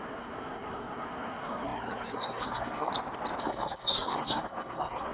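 Pacific wren singing: one burst of very high, rapid, tumbling trills lasting about three seconds, starting a little over one and a half seconds in and stopping abruptly.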